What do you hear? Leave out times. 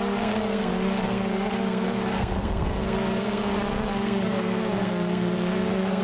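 Quadcopter drone's electric motors and propellers buzzing loudly and steadily, the pitch wavering up and down as the motors change speed in flight.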